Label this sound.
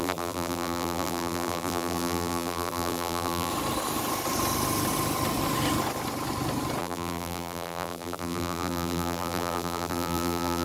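motorcycle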